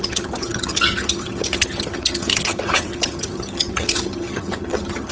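Close-miked eating: biting into and chewing curried chicken and prawns, heard as scattered short, sharp wet clicks and smacks over a faint steady hum.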